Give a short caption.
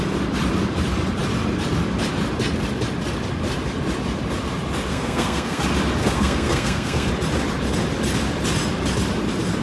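Freight train of railway tank cars rolling past, the wheels clattering over the rail joints in a steady stream of clicks.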